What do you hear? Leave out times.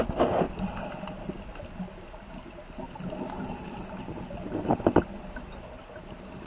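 Muffled underwater sound heard through a waterproof camera housing: water churning and bubbling, with scattered knocks and clicks and a faint steady high whine.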